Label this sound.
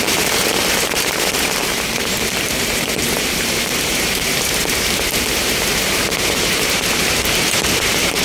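rain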